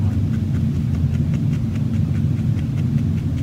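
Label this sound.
felting needle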